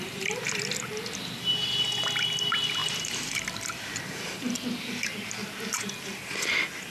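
Peeled apples rinsed by hand in a steel bowl of water: small splashes, drips and light clicks as an apple is dunked, turned and lifted out. A short, low, wavering hoot-like call sounds near the start.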